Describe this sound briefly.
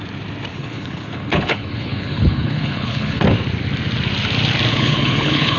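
1996 Toyota Camry engine idling steadily.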